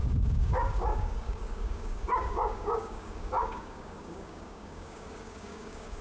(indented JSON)
{
  "title": "Pirovac, Makirina Hill, Kroatien - Bees on Ivy",
  "date": "2013-10-13 13:45:00",
  "description": "Walking on Makirina hill. On a stone wall covered with blooming ivy a swarm of bees gathered. In the background some birds, crickets and a barking dog.",
  "latitude": "43.81",
  "longitude": "15.68",
  "altitude": "22",
  "timezone": "Europe/Zagreb"
}